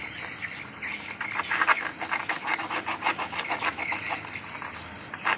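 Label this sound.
sandpaper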